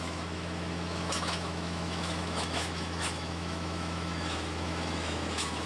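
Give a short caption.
Compact tractor's engine running steadily under load, driving a PTO post hole digger auger that is grinding into rock. Sharp cracks and clicks come irregularly throughout as the auger bit breaks up the rock.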